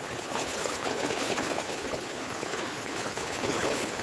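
Heavy typhoon rain and wind: a steady rushing hiss with scattered faint taps.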